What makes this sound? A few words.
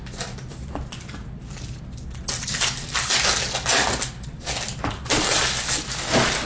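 card pack wrapper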